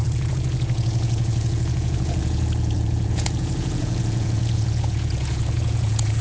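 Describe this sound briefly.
Fishing boat's engine running steadily with a fast, low throb, and water pouring from an outlet in the hull and splashing into the sea.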